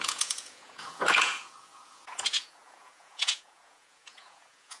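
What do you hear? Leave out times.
Lee Pro 1000 progressive reloading press being worked on 9mm cases: an irregular string of metallic clicks and clacks with a few short rattles as the shell plate indexes the cases from station to station.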